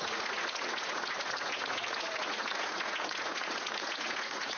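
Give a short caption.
Congregation applauding steadily, a loud dense patter of many hands clapping.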